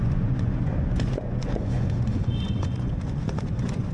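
Steady low rumble of a vehicle, with scattered light clicks and a brief high beep about two and a half seconds in.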